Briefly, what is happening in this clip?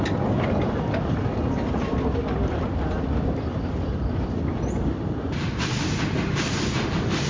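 A 1928 German-built steam locomotive passes close by, loud and continuous, with a hiss of escaping steam.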